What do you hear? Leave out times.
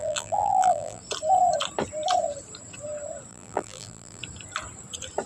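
Birds calling against a quiet background.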